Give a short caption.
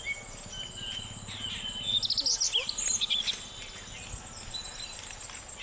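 Several birds chirping and calling.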